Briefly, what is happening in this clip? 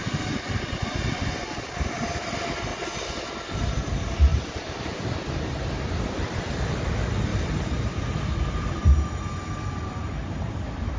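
Twin-engine jet airliner taxiing, its engines running steadily with several high whining tones over a broad rushing noise.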